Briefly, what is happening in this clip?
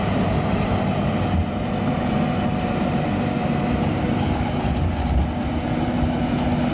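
John Deere 850K crawler dozer's diesel engine running steadily as the dozer pushes sand with its blade.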